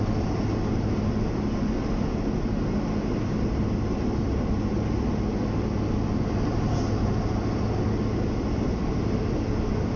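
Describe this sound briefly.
Engine and road noise of a vehicle driving steadily along a highway.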